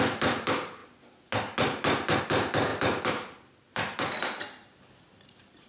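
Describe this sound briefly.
Hand carving tools working limewood.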